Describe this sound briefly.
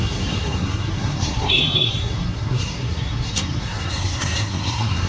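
Street traffic running steadily.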